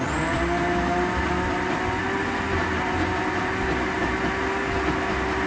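Russell Hobbs countertop blender switched on about a third of half a second in. Its motor quickly spins up, then runs at a steady high whine, blending a thin tahini and garlic sauce.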